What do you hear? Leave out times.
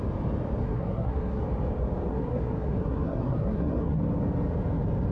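A steady low rumbling drone with no distinct events.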